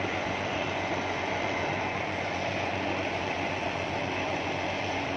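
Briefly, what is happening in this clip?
A Massey Ferguson tractor's diesel engine working steadily under load, driving a wheat thresher as wheat sheaves are fed into it. Loud, even machine noise with a fast, regular pulse throughout.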